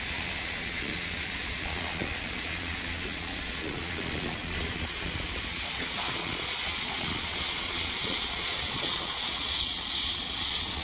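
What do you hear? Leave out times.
Dry-dock shipyard work noise.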